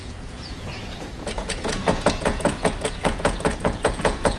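Siphon hose being worked up and down in a plastic fuel tank to prime it, making a rapid series of sharp clicks, about five a second, for about three seconds, to get the old gasoline flowing.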